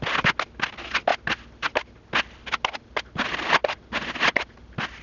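Taping knife spreading a thin, watered-down coat of joint compound across a drywall ceiling: irregular scraping and smearing strokes.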